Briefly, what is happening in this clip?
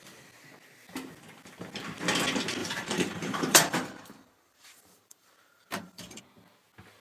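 A door being moved.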